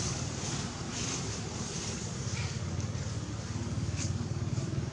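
Road traffic passing: a pickup truck and then a motorbike driving by, their engines making a steady low hum that grows louder toward the end.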